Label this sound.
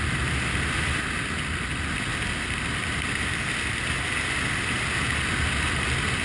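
wind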